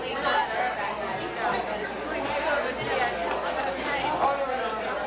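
Chatter of several people talking over one another, a steady murmur of overlapping conversation with no single voice standing out.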